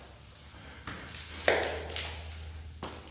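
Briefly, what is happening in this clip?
A person breathing and sniffing close to the microphone.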